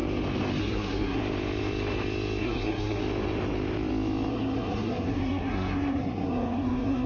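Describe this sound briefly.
Honda CRF300L's single-cylinder four-stroke engine running as the bike is ridden.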